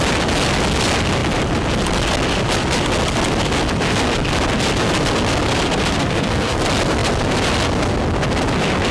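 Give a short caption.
Riding a motorbike at speed: steady wind rush on the microphone over the engine and road noise.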